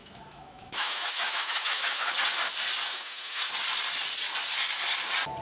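Pressurised spray hissing in one steady blast of about four and a half seconds, starting about a second in and cutting off sharply, while a rusty parking brake pedal assembly is being cleaned.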